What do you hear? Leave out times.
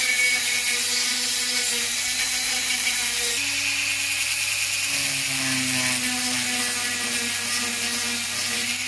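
A high-speed rotary tool with a sanding drum grinding the steel of an old tailor's scissors: a steady high whine with a gritty hiss.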